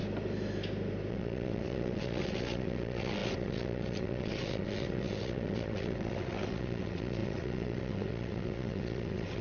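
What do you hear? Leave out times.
Hitachi Zaxis 280 excavator's diesel engine running steadily, with a low hum and several steady tones over it. Light scratches and rustles come from hands working a rag around the hydraulic oil cooler pipe seal.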